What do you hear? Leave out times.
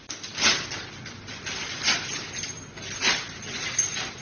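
Domestic cats.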